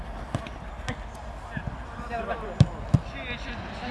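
A football being kicked back and forth in a quick passing drill: sharp, separate kicks, two of them about a second apart near the end the loudest. Short shouts from players come between the kicks.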